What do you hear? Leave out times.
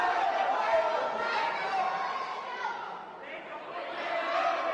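Lucha libre crowd shouting throughout in a large hall.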